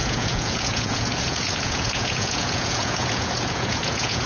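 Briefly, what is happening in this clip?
Moderate rain falling steadily, a dense patter of drops, with gusts of strong wind surging low now and then.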